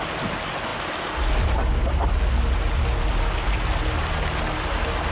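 Steady rushing outdoor noise, joined about a second in by a heavy, uneven low rumble of wind buffeting the microphone.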